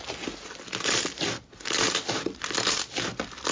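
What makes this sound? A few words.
slime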